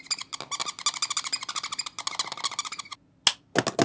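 A rapid run of small sharp clicks, several a second, that stops abruptly about three seconds in and starts again near the end.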